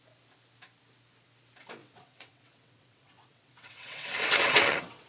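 Sewing machine stitching elastic onto a skirt waistband in one short run about three and a half seconds in, building up and stopping after about a second and a half. A few faint clicks from handling the fabric and machine come before it.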